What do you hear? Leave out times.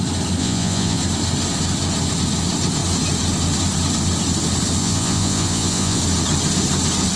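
Combine harvester cutting wheat: its diesel engine and turning header running steadily under load. The sound grows slowly louder as the machine draws close.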